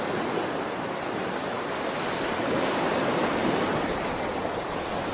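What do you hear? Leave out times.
Ocean surf.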